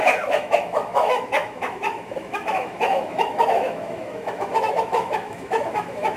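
A flock of broiler breeder roosters clucking, with many short calls overlapping throughout.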